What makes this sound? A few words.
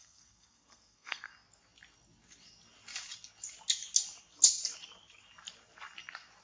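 rustling leaves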